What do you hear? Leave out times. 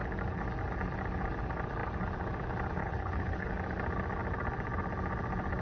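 Steady hum of a small electric turner motor slowly rotating an epoxy-coated glass piece.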